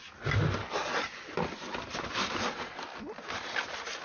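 Cardboard box and paper packaging being handled: irregular rustling, scraping and small knocks as the box flap is opened and the contents slid out.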